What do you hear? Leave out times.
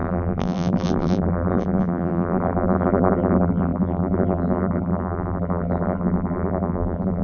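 Helicopter passing overhead: a steady rotor and engine drone that slowly fades as it flies away. Small birds chirp faintly over it.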